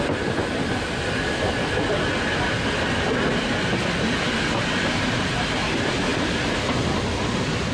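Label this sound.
steam locomotive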